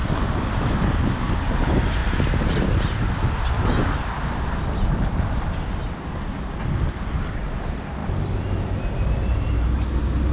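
Wind buffeting a handheld camera's microphone during a run: a steady low rumble that rises and falls with the jostling of the camera.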